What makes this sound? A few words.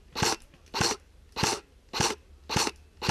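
airsoft rifle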